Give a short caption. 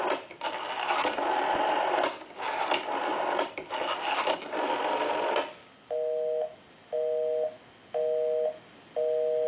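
Rotary dialing on a Western Electric 554 wall telephone heard over the phone line through an amplifier.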